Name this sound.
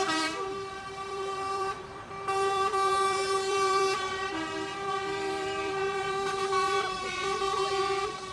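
air horn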